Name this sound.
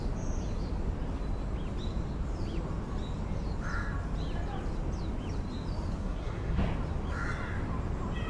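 crow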